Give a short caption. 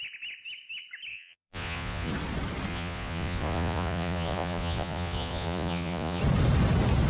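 Birds calling in two spells of rapid trills.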